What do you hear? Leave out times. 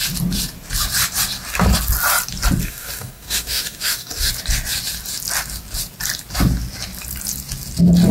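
Soft rubbing and crinkling of disposable gloves as hands rub a dry spice seasoning over raw fish fillets on a baking tray, with faint irregular clicks.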